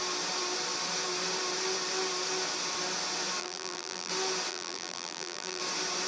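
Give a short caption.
High-powered countertop blender pureeing cooked cauliflower with cream and butter. After a short first burst.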